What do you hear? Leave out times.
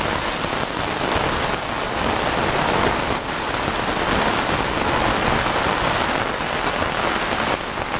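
Heavy rain falling steadily, a dense even hiss of drops on roofs and wet ground.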